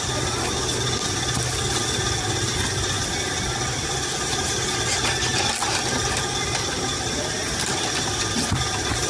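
Steady outdoor background hum, with a few faint clicks and one sharper knock near the end.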